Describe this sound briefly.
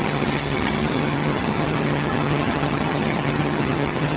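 Steady hum of factory machinery.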